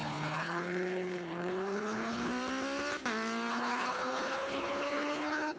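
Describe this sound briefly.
Honda CBR650F inline-four motorcycle accelerating hard away, its engine note climbing through each gear with three quick upshifts.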